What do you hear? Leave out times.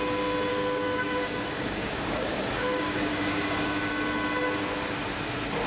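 HG Grimme SysTech two-spindle 5-axis gantry CNC milling machine cutting aluminium, a loud steady machining noise.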